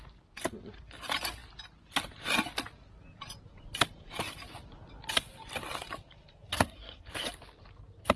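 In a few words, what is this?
hoe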